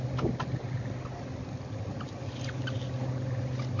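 A steady low mechanical hum, like a motor or engine running, with a few faint clicks over it and a brief laugh right at the start.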